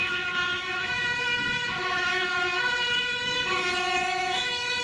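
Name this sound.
fire engine siren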